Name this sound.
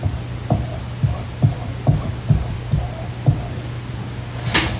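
squeegee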